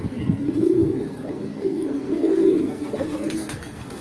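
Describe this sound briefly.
A flock of Pakistani high flyer pigeons cooing, several low coos overlapping one after another.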